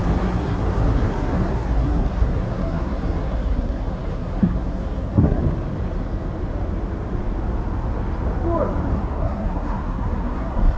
Lithuania, Vilnius, soundscape at the bastion
natural musique concrete piece: a mid of a day, passengers, machines, workers...
Vilnius district municipality, Lithuania, 12 September 2012, 12:45